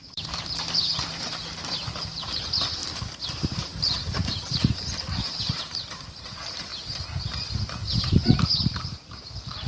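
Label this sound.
horse hooves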